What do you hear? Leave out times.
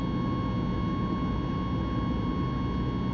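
Cabin noise of a Boeing 737 MAX 8 climbing after takeoff, heard from a seat by the wing: its CFM LEAP-1B turbofan engines and the airflow give a steady low roar with a steady whine over it.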